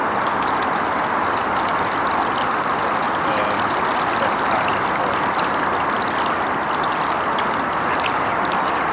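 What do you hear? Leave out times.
Steady, even rushing noise like running water, unchanging in level, with faint scattered ticks above it.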